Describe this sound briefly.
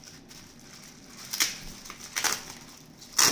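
Bubble-wrap pouch rustling and crinkling as it is opened by hand.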